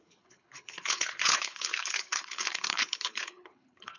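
A foil Domez blind-bag packet crinkling and crackling as it is picked up and handled. It makes a dense run of crackles lasting about three seconds, starting about a second in.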